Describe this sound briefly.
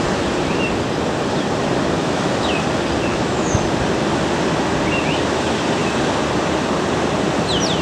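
Steady rush of surf breaking on a rocky shore.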